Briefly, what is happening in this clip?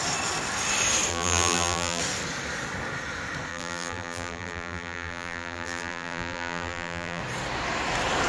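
Road traffic going by.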